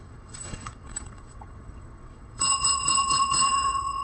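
A small metal bell struck in a quick run of about five strokes, its ring holding on after the last one, rung to mark a big hit. Faint handling ticks come before it.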